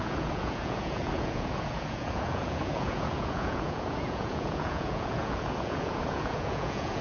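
Steady rushing beach ambience, with wind and surf, at an even level and with no separate events standing out.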